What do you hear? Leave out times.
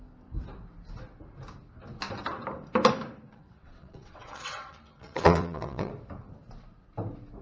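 Metal gates and latches inside a cattle trailer clanking and banging as they are swung shut and latched, with a string of sharp knocks and three loud bangs.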